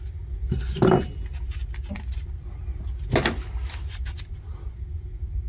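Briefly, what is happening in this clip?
Plastic battery case parts clicking and knocking as they are fitted together.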